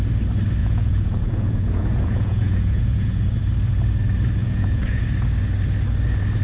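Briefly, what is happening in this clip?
Twin-cylinder adventure motorcycle heard onboard while riding: a steady low engine rumble, with a thin high whine above it that wavers slightly in pitch.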